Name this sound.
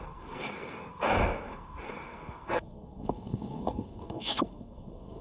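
breathing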